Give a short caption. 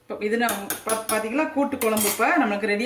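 A steel spoon stirs a thick lentil-and-greens kootu in an aluminium pressure-cooker pot, clinking and scraping against the metal several times. A voice carries on over the stirring through most of this stretch.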